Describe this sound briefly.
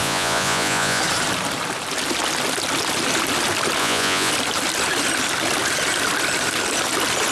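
Shallow rocky stream running and trickling over small cascades, a steady rush of water.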